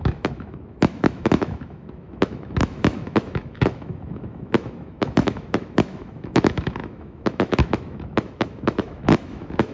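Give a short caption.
Aerial fireworks display.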